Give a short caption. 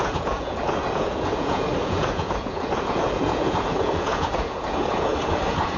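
Passenger coaches of an express train rolling past close by at speed, wheels clattering over the rail joints in a steady clickety-clack.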